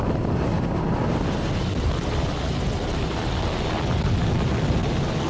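A steady roar of wind at sea. About one and a half seconds in it gives way to the rotor-wash roar of a helicopter hovering just overhead.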